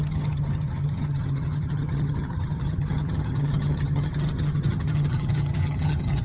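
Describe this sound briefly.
Hot-rodded 1927 Ford Model T coupe's V8, topped with twin four-barrel carburettors and breathing through open header pipes, idling steadily.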